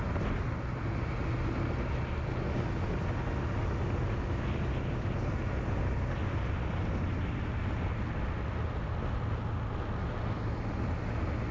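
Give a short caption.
Honda Transalp XL650V's V-twin engine running steadily while riding, with wind rushing over the microphone.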